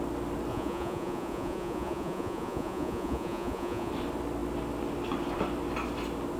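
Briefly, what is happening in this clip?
Microwave oven running on high with a .22 rimfire cartridge inside, a steady electrical hum.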